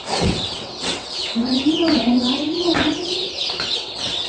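Chicks peeping: a steady run of short, high, falling peeps, about six a second. A longer wavering lower call starts about one and a half seconds in, and a few sharp knocks sound near the start and about three seconds in.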